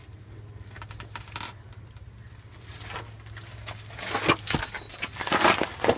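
Footsteps crunching and scuffing on gravel, louder over the second half, over a steady low hum.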